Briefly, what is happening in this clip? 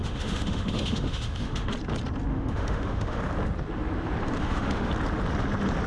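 Wind rushing over a mountain bike's action-camera microphone, mixed with the tyres rolling over rough trail. Frequent short knocks and rattles from the bike run through it.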